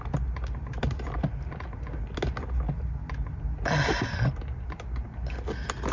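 Small screwdriver clicking and tapping irregularly against the hard plastic latch of a centre console lid as it works the screws of a replacement locking tab, with a brief hiss about three and a half seconds in.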